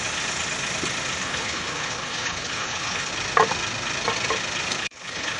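Steady workshop background noise, with a few light metallic clinks of a hand tool against the steel body of a large hydraulic bottle jack about three and a half seconds in. The sound cuts out abruptly for a moment near the end.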